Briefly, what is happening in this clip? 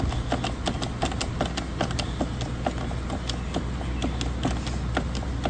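Hand screwdriver driving the mounting screws of a camper door lock: many small clicks, scrapes and taps of metal and plastic.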